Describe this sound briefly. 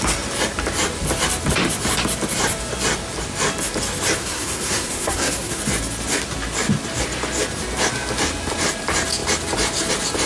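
Colored pencils shading on paper, two people coloring at once: many short, faint strokes in irregular succession.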